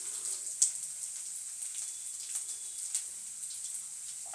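Tempering of chopped garlic, curry leaves, mustard and cumin seeds sizzling in hot oil in a kadhai: a steady hiss with scattered crackles and pops.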